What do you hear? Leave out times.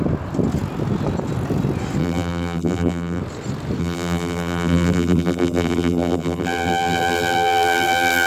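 Rumble of a moving vehicle with wind buffeting the microphone.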